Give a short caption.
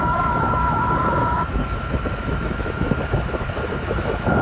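Wind buffeting the microphone and road rumble on a moving motorcycle.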